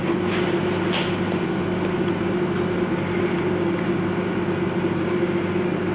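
Steady low machine hum, with a few faint soft handling noises about a second in.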